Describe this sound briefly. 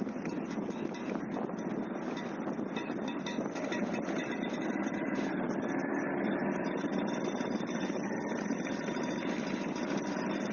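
Vintage scooters running steadily while riding, heard from one of the scooters: engine and road noise at an even level.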